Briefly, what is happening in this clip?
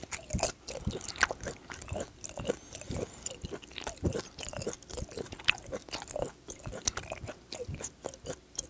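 Close-miked chewing of raw whiteleg shrimp, a crunchy bite.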